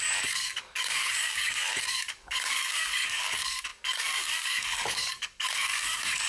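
Electric automatic cable tie gun (HellermannTyton Autotool 2000 CPK) cycling again and again, about five cycles each roughly a second and a half long with a short break between them. Each cycle puts a cable tie around a wire bundle, tensions it and cuts it off.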